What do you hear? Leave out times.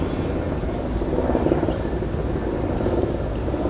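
Steady low rumbling outdoor background noise.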